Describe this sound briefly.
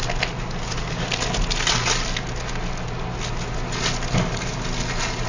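Clear plastic vacuum-pack bag crinkling and crackling in irregular bursts as it is pulled and peeled off a large block of raw beef, over a steady low hum.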